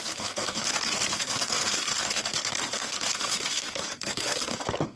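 Wire hand whisk beating a creamy egg, sugar and cream cake batter in a plastic bowl: a fast, steady clatter of the wires against the bowl that stops with a sharp knock near the end.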